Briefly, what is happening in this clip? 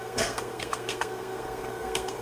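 Keys pressed on a computer keyboard: about a dozen short clicks in small irregular clusters, typing into a text-entry field.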